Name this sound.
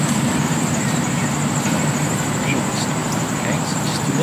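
rooster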